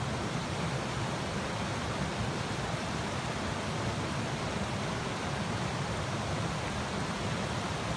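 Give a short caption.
River rushing over rocky rapids: a steady, even rush of water.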